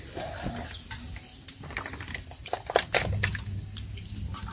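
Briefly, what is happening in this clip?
Hands swishing peeled garlic cloves and herb leaves in a metal basin of water: small splashes, drips and light knocks against the basin.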